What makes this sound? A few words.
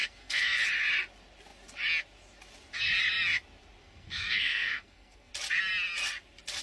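animal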